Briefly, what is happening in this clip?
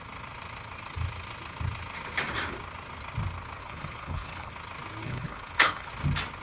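Tractor engine idling steadily.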